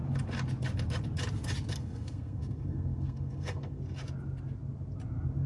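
Small clicks and scrapes of a metal screw being started by hand into a freshly installed rivet nut in a Jeep Wrangler door panel, over a steady low hum.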